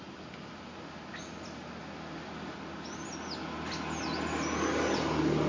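Bird chirping: a run of quick, high, rising-and-falling calls from about halfway through, over a low background hum that grows louder near the end.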